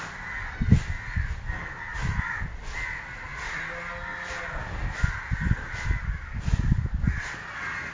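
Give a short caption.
Crows cawing repeatedly in the background.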